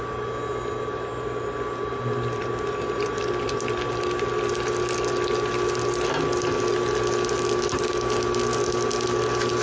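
Gyoza frying in oil in a pan on an induction cooktop: the oil sizzles and crackles, growing louder, over the hob's steady hum, with one sharp click a little past halfway. About nine and a half seconds in, water ladled into the hot pan sets off a loud steaming hiss.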